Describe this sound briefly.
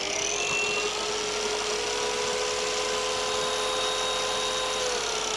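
Electric wall chaser and construction vacuum started together through the vacuum's power-tool socket.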